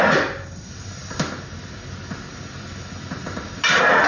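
A break in the recording: the stage sound cuts off soon after the start, leaving faint hiss with two sharp clicks, and loud sound comes back suddenly near the end.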